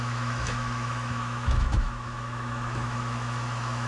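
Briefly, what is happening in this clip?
Newly installed gas furnace inducer motor running with a steady hum on its first test start after replacement.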